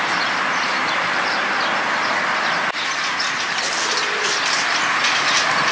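Steady noise of road traffic, with short high bird chirps over it. The sound breaks off and resumes a little past halfway.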